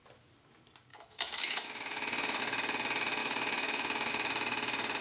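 Vintage reel-to-reel film projector starting up: a few faint clicks, then about a second and a half in a sudden louder start that settles into a steady, rapid clatter of the film mechanism running.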